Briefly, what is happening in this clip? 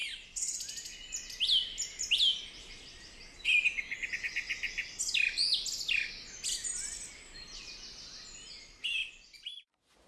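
Birds singing.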